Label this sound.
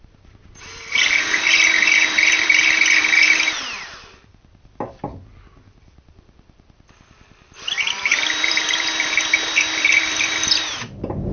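cordless drill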